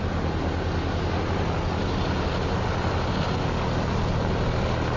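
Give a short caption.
Steady low engine drone of airport background, an unchanging hum that begins suddenly and holds at one level throughout.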